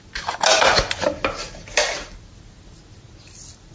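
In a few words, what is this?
plastic handling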